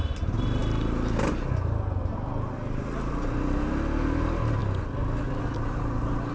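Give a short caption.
Motorcycle engine running as the bike rides slowly along a street, its pitch rising and falling a little as the throttle changes, with road noise under it.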